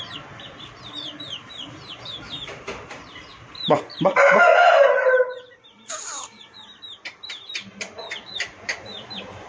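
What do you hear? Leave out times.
Chickens calling.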